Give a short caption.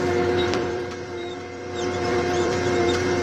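McCormick XTX tractor engine running steadily under load as it pulls a heavy disc harrow through wet ground, a constant droning hum heard from inside the cab.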